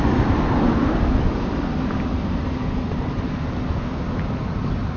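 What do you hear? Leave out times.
Road traffic on the street alongside.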